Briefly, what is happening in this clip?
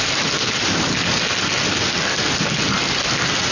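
Steady heavy rain pouring on tree leaves and a terrace, a dense even hiss of drops.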